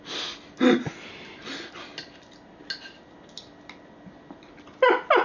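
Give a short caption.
A few light clicks and scrapes of a fork on a plate.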